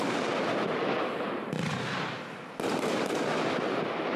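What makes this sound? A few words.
fireworks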